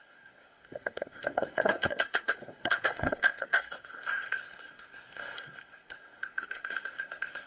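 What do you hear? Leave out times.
Scattered sharp pops of paintball markers firing.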